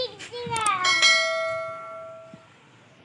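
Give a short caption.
High-pitched voice sounds with a few sharp clicks.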